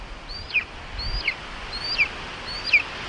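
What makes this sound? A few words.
eaglet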